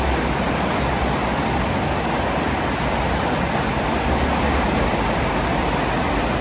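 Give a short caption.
Steady roar of fast-flowing, churning floodwater.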